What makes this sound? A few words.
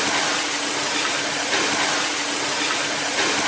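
hum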